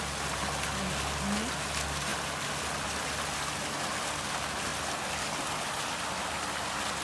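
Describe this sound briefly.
Small fountain jets splashing steadily into a shallow pool, a continuous rain-like patter of falling water.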